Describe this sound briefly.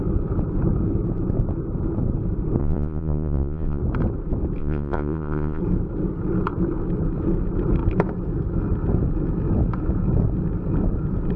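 Steady wind rumble on a bike-mounted camera's microphone, mixed with tyre noise on tarmac, as a road bicycle climbs at a slow pace; small clicks and rattles come through now and then.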